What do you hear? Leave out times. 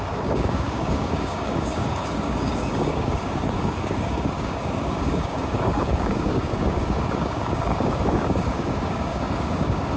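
Farm tractor engine running steadily, pulling a hay wagon along at a slow pace, with a constant low rumble.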